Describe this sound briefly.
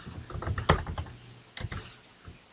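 Typing on a computer keyboard: irregular runs of keystrokes.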